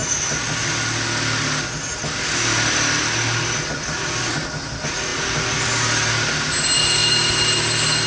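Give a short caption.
Abrasive tool working a part.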